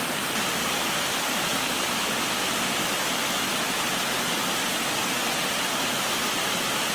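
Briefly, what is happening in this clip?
Waterfall cascading over stepped rock ledges: a steady, even rush of falling and splashing water.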